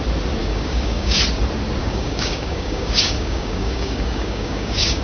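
Steady noise of heavy rain drumming on a supermarket roof, with about five short hissing bursts spread through it.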